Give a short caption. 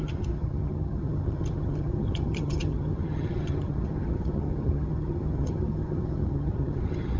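Steady low rumble of background room noise, with faint scattered clicks and soft rustles from hands turning and posing a plastic action figure over its plastic packaging tray.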